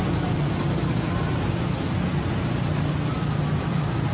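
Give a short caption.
Outdoor background.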